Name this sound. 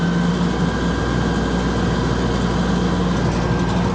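tractor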